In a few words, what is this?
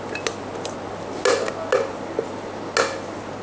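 mixing bowl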